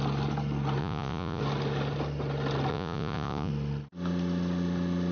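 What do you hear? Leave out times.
Kubota KX040-4 mini excavator's diesel engine running, heard as a series of short spliced clips; the steady engine note changes in pitch and loudness at each abrupt cut.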